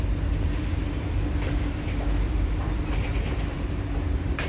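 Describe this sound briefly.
Inside a Kawasaki–CRRC C151A metro train braking into a station.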